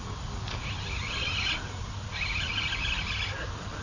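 An insect buzzing in two high, rasping bursts, each about a second long, over a low steady rumble.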